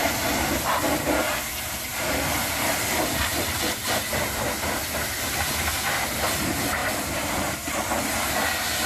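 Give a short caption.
High-pressure water jet from a pressure-washer lance hissing steadily as it blasts dirt off a truck trailer.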